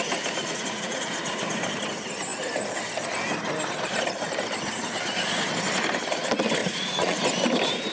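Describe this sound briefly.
Radio-controlled monster trucks racing on a dirt track: their electric motors and gears whine, rising and falling in pitch with the throttle, over a constant rush of tyres on dirt with occasional knocks as they hit the ramps. The noise starts suddenly at the launch.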